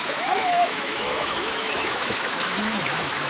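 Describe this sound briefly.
Steady rush of a running stream over rock, with faint voices in the background.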